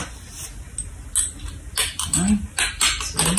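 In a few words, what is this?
folding chair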